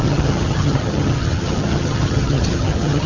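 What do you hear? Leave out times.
Steady rain falling, with a low rumble underneath.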